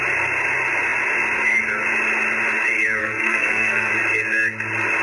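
Radio static: a steady hiss through a narrow, telephone-like band with a low hum under it, and a few brief whistling tones that slide in pitch.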